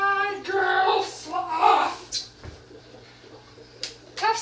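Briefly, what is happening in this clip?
A woman's wordless vocalizing.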